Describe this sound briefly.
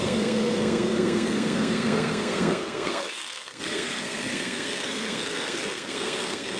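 Electric jigsaw cutting a curved line through plywood.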